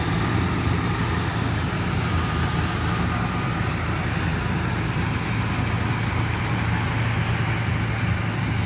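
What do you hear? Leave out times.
Two Yanmar rice combine harvesters, a tuned 82 and a 70, with their diesel engines running under load as they cut rice, a steady engine drone.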